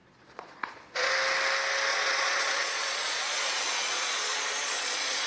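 Angle grinder with an abrasive disc starts about half a second in and runs steadily, grinding a metal aircraft rib's nose down to an arc, with a steady whine under the grinding noise.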